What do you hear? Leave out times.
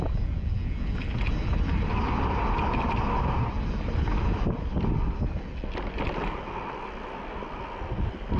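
Mountain bike riding over a rough trail: wind buffeting the microphone with rumble from the tyres and repeated knocks and rattles from the bike over bumps.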